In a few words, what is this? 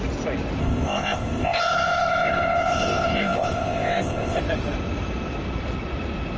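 train horn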